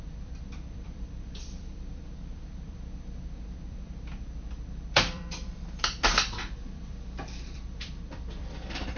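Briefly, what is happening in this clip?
Steady low hum inside the cab of an NS DDZ double-deck electric train, with a faint high steady whine.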